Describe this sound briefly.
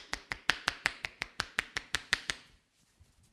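Massage tapotement.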